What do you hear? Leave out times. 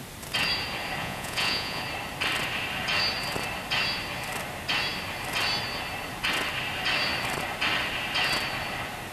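Dry-fire pistol practice at a laser target simulator.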